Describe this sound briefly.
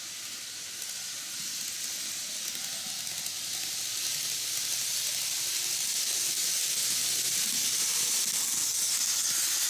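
N-gauge model electric train running on plastic track: a hissing rattle of small wheels on the rails with a faint motor hum.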